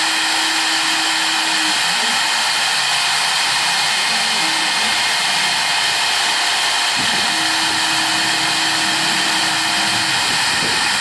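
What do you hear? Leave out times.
CNC router spindle running with a steady high-pitched whine while its fine engraving bit mills isolation traces into a copper-clad PCB blank. A lower tone comes and goes under the whine.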